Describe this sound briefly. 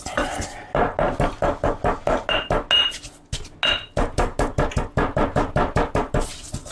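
Granite mortar and pestle pounding dried chilies and spices into a curry paste.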